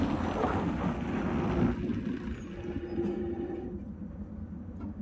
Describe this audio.
Sound effects > Vehicles
final bus 34
hervanta, finland